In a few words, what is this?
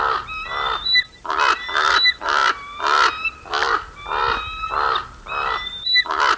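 crow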